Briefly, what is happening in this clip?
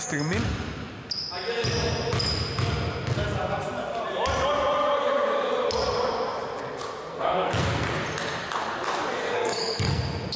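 A basketball bouncing on a wooden indoor court, with voices and short high squeaks echoing around a large sports hall.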